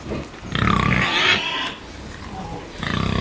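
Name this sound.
pig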